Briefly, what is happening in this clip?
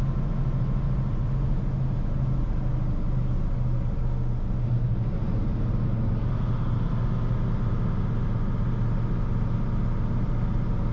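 Semi truck's diesel engine droning steadily under tyre and road noise, heard from inside the cab while cruising on the highway.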